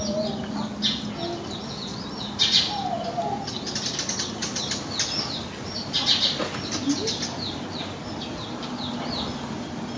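Small birds chirping: a continuous run of short, high chirps, with louder flurries about two and a half, three and a half and five and a half seconds in.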